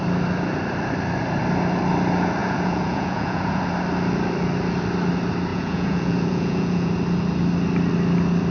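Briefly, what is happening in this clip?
A steady low engine hum.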